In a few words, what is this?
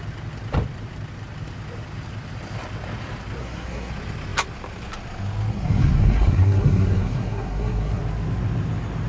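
vehicle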